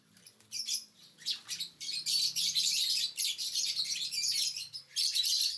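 A crowd of caged lovebirds chattering with rapid, high-pitched chirps and squawks. The calls are scattered for the first couple of seconds and then run almost without a break.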